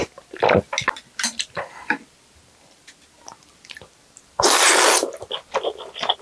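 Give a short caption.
Close-up eating of cold jjambbong noodle soup: sips of broth from a spoon.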